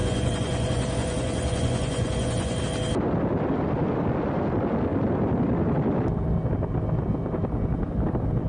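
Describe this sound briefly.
Helicopter running steadily, heard from on board: a dense rotor and engine noise with a steady whine over a low rumble.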